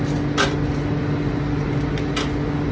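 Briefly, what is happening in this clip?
Steady hum and rush of a commercial kitchen's ventilation.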